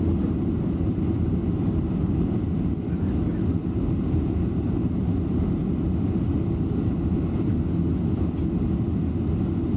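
Steady cabin roar inside a Boeing 747-400 on approach with its flaps extended: engine and airflow noise, deep and even, with no change in level.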